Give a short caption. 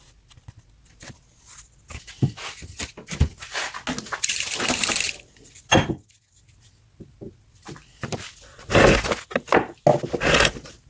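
Steel axe head being handled and shifted on a wooden workbench: scattered scrapes and knocks.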